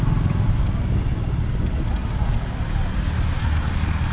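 Steady low rumble of motor vehicle engines, with a thin high-pitched whine that pulses slightly and stops about four seconds in.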